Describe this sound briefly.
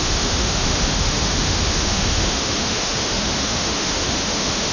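Steady pink-noise test signal from a loudspeaker, picked up by an Audix OM7 dynamic microphone.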